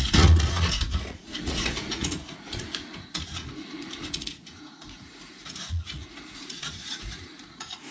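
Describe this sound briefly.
Plastic model-kit parts trees being handled.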